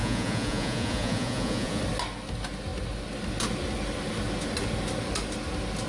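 Burger patties sizzling in a lidded frying pan over a steady low hum, with a few sharp clinks of ceramic plates being moved on the glass cooktop, the loudest a little under two and a half seconds in.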